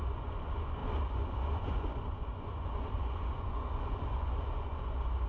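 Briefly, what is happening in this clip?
Motorcycle under way: engine and road noise in a continuous low rumble.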